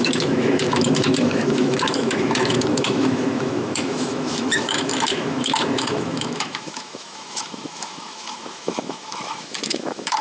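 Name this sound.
ratchet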